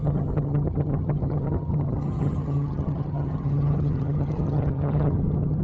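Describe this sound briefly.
CFMOTO CFORCE 850XC ATV's V-twin engine running on the move, with wind rushing over the microphone.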